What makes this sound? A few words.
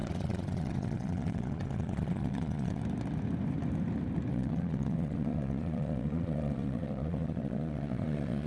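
motorcycle engine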